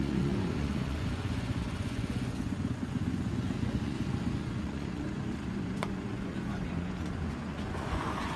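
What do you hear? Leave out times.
Steady low engine rumble of nearby street traffic, with faint voices in the background.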